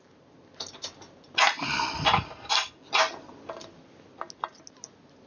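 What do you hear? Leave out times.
Metal tools clinking and scraping as an adjustable wrench is worked on the crankset of a vintage mountain bike to take the crank arm off.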